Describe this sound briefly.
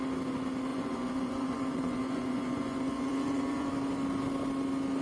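A motorcycle engine holding a steady high rpm while cruising at highway speed, over a rush of wind and road noise.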